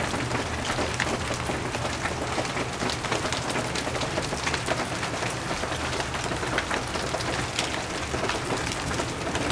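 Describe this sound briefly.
Rain falling steadily during a thunderstorm, many individual drops striking hard surfaces, with a steady low hum underneath.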